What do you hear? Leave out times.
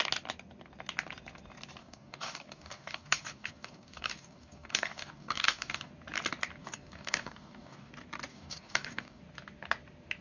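Foil retort pouch of keema curry crinkling in the hands as it is handled and squeezed out.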